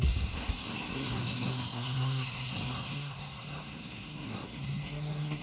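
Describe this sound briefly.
Model train rolling along the layout track past the camera, with a steady electric hum and a hiss.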